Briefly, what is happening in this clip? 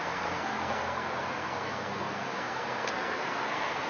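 Street traffic noise with a vehicle engine humming at a low steady pitch.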